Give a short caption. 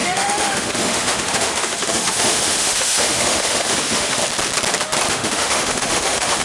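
Fireworks going off at close range: a dense, rapid crackle of bangs that never lets up.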